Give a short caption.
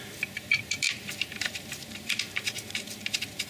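Irregular small clicks and taps of small bolts and gloved fingers as the coil-pack retaining bolts are placed and started by hand.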